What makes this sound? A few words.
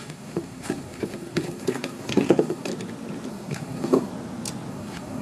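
plastic parts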